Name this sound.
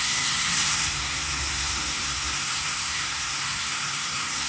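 electric drill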